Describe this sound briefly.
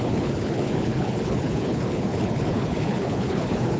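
Fast-flowing river rushing over rocky rapids in a strong current: a steady, even rush of water.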